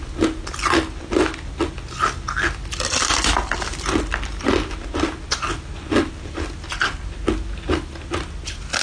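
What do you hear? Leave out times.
Close-up crunching as a person bites into a thin, brittle flat sheet of food.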